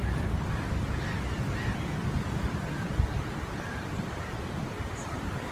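Northern bald ibises giving a few faint, short calls over a steady low rumble, with a soft low bump near the end.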